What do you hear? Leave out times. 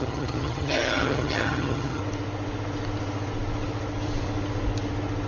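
A steady low hum with several constant tones throughout.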